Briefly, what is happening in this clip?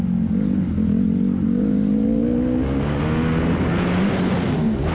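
Honda CRF250R four-stroke single-cylinder motocross engine revving hard, its note climbing and dropping over and over as the throttle opens and closes.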